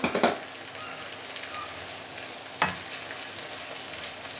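Sliced meatballs and ground shallot-garlic-candlenut paste sizzling in hot oil in a wok while being stirred with a plastic spatula. A few quick knocks of the spatula against the pan at the start, and one sharper knock nearly three seconds in.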